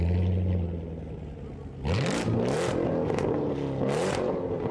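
Chevrolet Corvette C7 Z06's supercharged V8 through a Capristo exhaust, pulling away hard. A low drone holds for the first second, then about two seconds in the revs climb sharply and rise and fall through the gears, punctuated by several short, sharp cracks.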